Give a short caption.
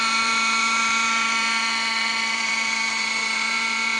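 Nitro (glow-fuel) engine and rotors of a radio-controlled model helicopter hovering, a steady high-pitched whine.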